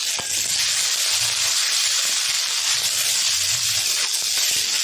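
Fresh-ground ginger, garlic, cumin and coriander paste sizzling in hot oil in a kadai: a loud, steady hiss of frying.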